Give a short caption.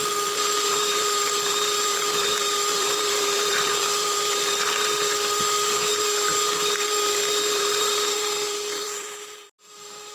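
Miyako electric hand mixer running at high speed, a steady motor whine with the beaters whisking eggs, sugar and SP emulsifier into a thick, pale sponge-cake batter.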